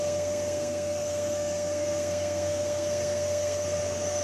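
Plastic film blowing machine (blown-film extruder) running while it makes LDPE film: an even machine whir with a constant high-pitched hum and a low drone.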